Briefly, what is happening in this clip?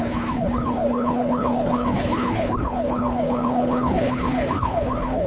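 Police siren yelping in rapid up-and-down sweeps, behind a dirt bike's engine running at speed.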